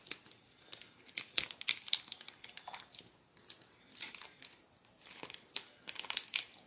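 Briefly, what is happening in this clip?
Plastic seasoning sachet from a pack of instant noodles crinkling as it is torn and squeezed out, in many short, sharp crackles.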